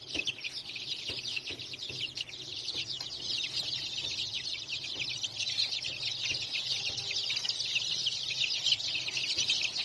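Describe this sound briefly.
A brood of Golden Sebright chicks peeping nonstop, many high-pitched calls overlapping into a dense chorus.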